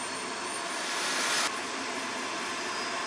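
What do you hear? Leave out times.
Lockheed C-5M Super Galaxy's turbofan engines running loud and steady.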